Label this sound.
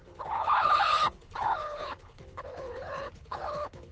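chicken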